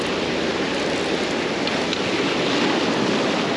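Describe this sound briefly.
Ocean surf breaking and washing over jetty rocks: a steady rushing of foaming water.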